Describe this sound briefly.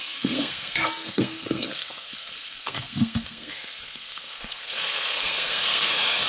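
Bullfrog curry sizzling in a pan while it is stirred, with frequent clicks and knocks of the stirring utensil against the pan.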